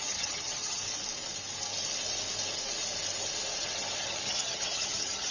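Vellaiappam batter rounds deep-frying in oil in a kuzhi paniyaram pan: a steady, high-pitched sizzle of bubbling oil.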